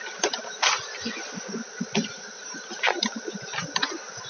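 Night insects calling, a steady high-pitched cricket chorus, broken by a few sharp clicks.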